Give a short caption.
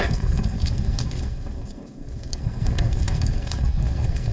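Wood logs burning in a fireplace: a steady low rumble with irregular sharp crackles and pops.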